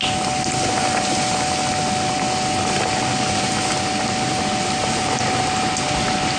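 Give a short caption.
Breaded pork cutlets deep-frying in a pot of oil.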